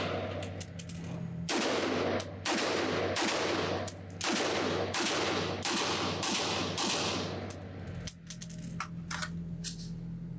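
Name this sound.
rifle gunshot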